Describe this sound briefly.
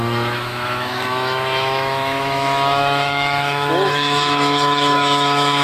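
Engine and propeller of a large-scale radio-controlled P-39 Airacobra model, over 100 inches in wingspan, flying past.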